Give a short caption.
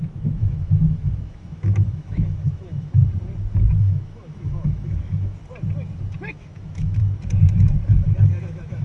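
Water slapping on a small boat at sea, with a low, uneven rumble and muffled voices.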